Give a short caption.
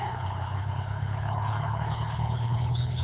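Howler monkeys (guaribas) calling in chorus at a distance, a steady droning roar.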